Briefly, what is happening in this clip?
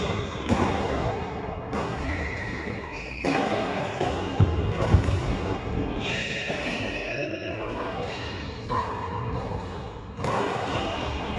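Doubles badminton rally.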